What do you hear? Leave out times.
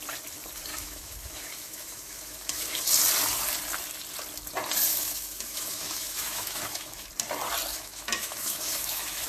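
Chicken pieces frying over low heat in tomato masala in a steel pot.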